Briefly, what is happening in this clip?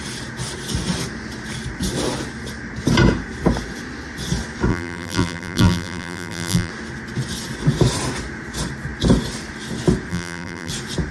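Hands pressing breadcrumbs onto an egg-washed chicken breast in a plastic bowl: soft rubbing of crumbs with irregular light knocks of the bowl against the counter.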